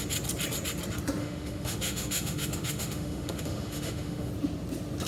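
A coin scraping the latex coating off a paper scratch-off lottery ticket in quick, repeated back-and-forth strokes.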